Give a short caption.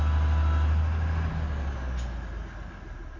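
Dump truck's diesel engine running at raised revs to drive the hydraulic ram that tips the loaded sand bed.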